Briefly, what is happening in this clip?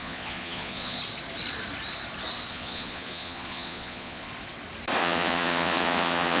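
A quiet stretch with a few faint high chirps.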